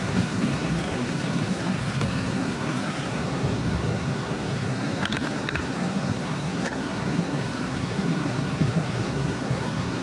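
Steady rushing noise of water, even and unbroken, with a few light clicks about five and six and a half seconds in.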